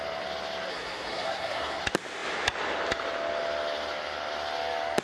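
Aerial fireworks shells bursting with sharp bangs: a close pair about two seconds in, two more over the next second, and two near the end. A steady hum runs beneath between the bangs.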